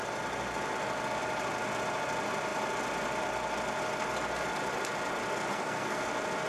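Cincinnati No. 6 Dual Power vertical mill running with its power cross feed driving the saddle, the feed lever held in. It makes a steady mechanical whir with a constant whine, and a low rumble that swells and eases as the drive runs.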